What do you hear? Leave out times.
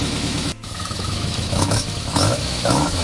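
Datsun/Nissan Sunny Truck's carburetted four-cylinder engine being revved in repeated quick throttle blips, each rising and falling back.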